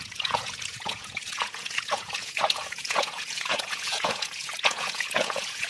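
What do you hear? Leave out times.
Water splashing and sloshing in quick, dense bursts.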